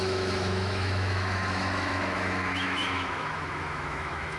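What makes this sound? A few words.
dog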